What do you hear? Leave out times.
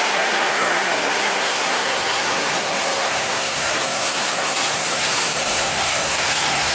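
Trucks passing on a rain-soaked road: a steady hiss of rain and tyres on wet asphalt, with the low drone of heavy diesel truck engines coming and going as the trucks go by.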